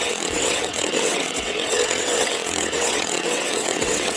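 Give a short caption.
Electric hand mixer running steadily, its twin beaters whirring through cake batter as flour and baking powder are beaten in.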